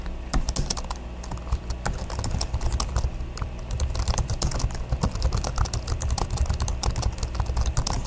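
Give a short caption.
Steady fast typing on the well-worn keyboard of a 2007 MacBook Pro laptop: a dense run of light key clicks with a few short lulls and an occasional louder keystroke.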